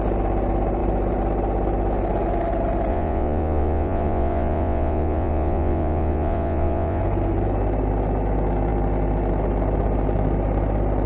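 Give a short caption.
Compact tractor's engine running steadily while the tractor drives carrying a small round hay bale on its front loader, with a whine above the engine note that wavers in pitch.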